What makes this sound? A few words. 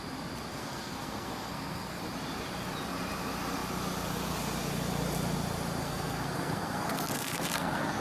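ambient rumble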